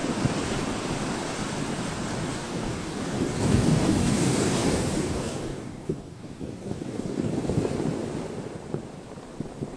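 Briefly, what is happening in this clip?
Small waves breaking on a sandy beach and washing up the shore, a continuous surf that swells and eases.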